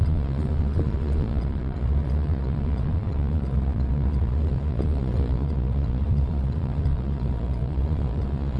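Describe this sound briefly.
Steady road noise heard from inside a moving car on a highway: a constant low rumble from the engine and tyres running on wet pavement.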